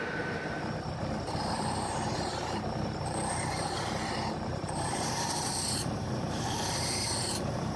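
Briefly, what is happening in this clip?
Metal lathe running with a steady hum as a metal pestle is shaped. The cutting tool works first.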